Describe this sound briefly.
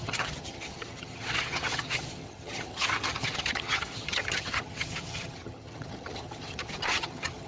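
Pages of a handmade junk journal made of old book paper, card and fabric being turned by hand: repeated paper rustles and soft flaps in clusters.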